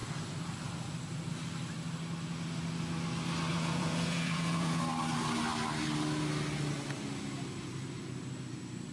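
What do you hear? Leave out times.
Motor vehicle engine passing by.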